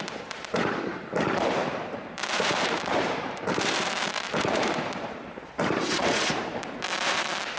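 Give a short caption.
Bright Star Seismic Strike 61-shot firework barrage cake firing.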